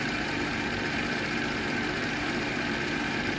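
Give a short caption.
Film projector running steadily: an even motor and fan hum that does not change.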